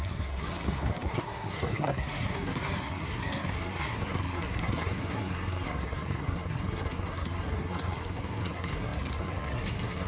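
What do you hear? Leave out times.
A boat's engine running with a steady low hum.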